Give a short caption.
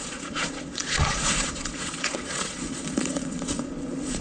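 Dry twigs and leaf litter crackling as a dead branch is handled and moved through the forest floor.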